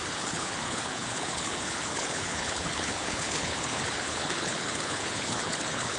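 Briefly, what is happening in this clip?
Mountain stream rushing over rocks: a steady, even sound of running water.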